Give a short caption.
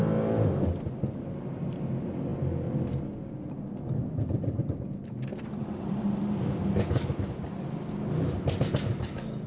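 Tuned Audi RS7 C8's 4.0-litre twin-turbo V8 pulling hard through the gears, its note climbing and dropping back at each upshift, with a few sharp clicks and cracks mid-way. A broad rush of wind and tyre noise builds with speed and peaks near the two-thirds mark.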